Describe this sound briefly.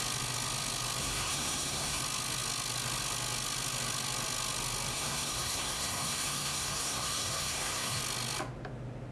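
Small ultrasonic cleaning bath running.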